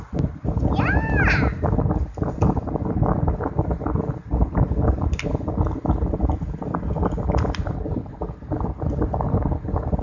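Small plastic toys being handled and clicked together, with close rustling handling noise. About half a second in, a child's short, high, gliding vocal sound rises and falls twice.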